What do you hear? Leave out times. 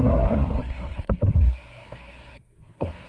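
Hands pressing fish into a dish of breadcrumb coating.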